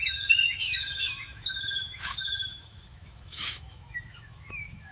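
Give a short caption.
Birds calling over and over with short, high, repeated chirps and whistles, several voices overlapping.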